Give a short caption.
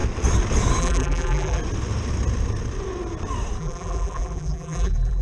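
Traxxas Slash RC truck driven hard on a 4S LiPo battery, heard from its onboard camera: the electric motor whines up and down in pitch with the throttle over tyre and road noise and wind rumble on the microphone.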